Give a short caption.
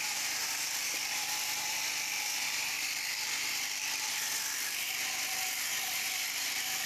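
Electric sheep-shearing machine running steadily as its handpiece cuts through a sheep's fleece.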